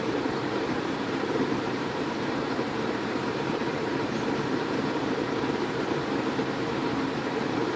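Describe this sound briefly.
Steady background hiss with a faint even hum: room tone.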